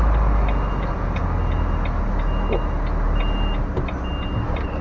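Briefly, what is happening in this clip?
Volvo FMX truck's diesel engine running low and steady while it reverses.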